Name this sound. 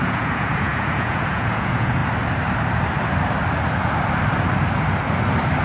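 traffic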